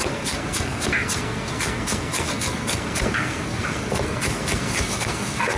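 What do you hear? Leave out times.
Chinese cleaver rapidly slicing long green onions on a thick plastic cutting board.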